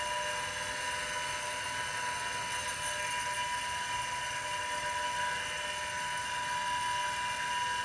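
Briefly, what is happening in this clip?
IBM XT 5160 10 MB hard drive running with its cover off, the spindle motor turning the platter with a steady whine made of several pitches. The spindle bearings sound unhappy, and the drive is spinning without coming up to speed on its own.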